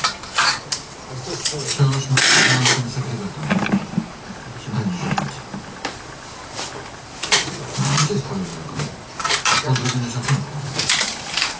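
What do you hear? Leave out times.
Parts of a water-damaged laptop being handled and pried apart by hand: scattered small clicks and taps of plastic and metal, with a few short, louder scraping sounds.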